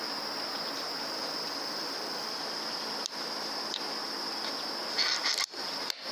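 A steady high-pitched insect chorus, with a few sharp clicks near the middle and a short cluster of clicks near the end.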